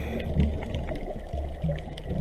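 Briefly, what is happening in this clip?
Underwater sound through a GoPro housing.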